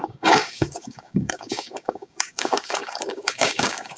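A trading-card hobby box and its plastic wrapping being handled and torn open by hand: a run of crinkles and tearing noises, the loudest rip about half a second in and a denser patch of crackling in the second half.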